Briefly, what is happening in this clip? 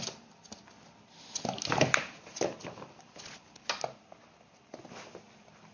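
Two Bengal cats play-fighting on a wooden floor.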